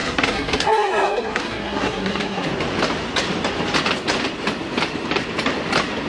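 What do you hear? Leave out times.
Diesel train running through a station, its wheels clicking over the rail joints in a quick steady rhythm.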